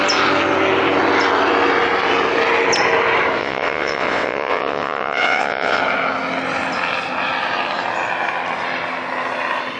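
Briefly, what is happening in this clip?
Airplane flying overhead.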